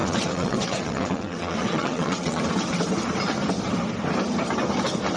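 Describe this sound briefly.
CAT 320C hydraulic excavator working hard.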